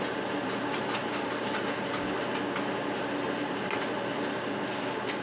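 Scissors snipping through the fabric upper of a rubber-soled water shoe along the edge of the sole: a run of small irregular snips, with two louder ones near the start and about four seconds in, over a steady background hum.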